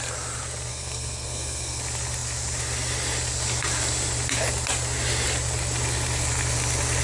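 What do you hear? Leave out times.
Peach filling sizzling in a hot cast-iron Lodge Cook It All over charcoal, a steady hiss that grows slowly louder, with about nine sharp clicks of a metal spoon against a glass mixing bowl as cobbler batter is spooned on.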